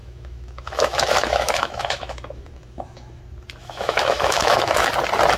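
Biodegradable plastic mailer bag crinkling as it is handled and turned over, in two spells of rustling.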